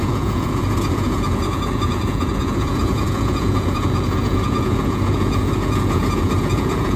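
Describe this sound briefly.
Mahindra Arjun Novo 605 DI tractor's diesel engine running steadily under load, driving a Gahir Nippy45 tractor-mounted mini combine harvester as it cuts and threshes rice; a continuous low engine hum mixed with the noise of the threshing machinery.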